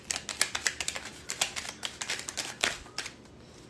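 A deck of oracle cards being shuffled by hand: a quick, irregular run of clicking card slaps that thins out near the end.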